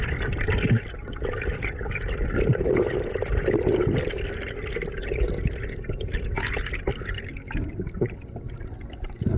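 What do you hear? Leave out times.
Water sloshing and bubbling around a spearfisher's camera in the sea, with scattered irregular knocks and clicks.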